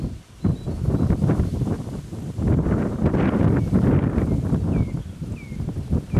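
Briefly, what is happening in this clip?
Eurasian beavers feeding close by.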